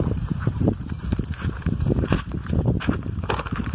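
Horse hooves stepping and shifting on stony, gravelly ground: a run of irregular low knocks.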